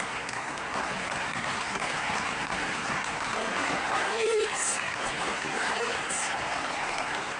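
Many people clapping at once, with scattered overlapping cheers and calls.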